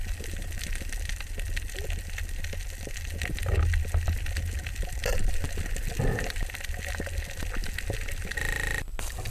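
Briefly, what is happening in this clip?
Muffled underwater sound picked up by a camera in a waterproof housing during a reef dive.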